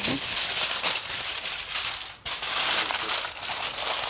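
Aluminium foil crinkling and crumpling as it is pulled over a baking tray and pressed down around its edges, a continuous crackle with a brief pause about two and a half seconds in.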